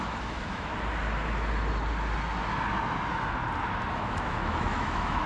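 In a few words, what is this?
road traffic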